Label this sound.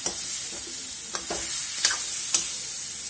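frying food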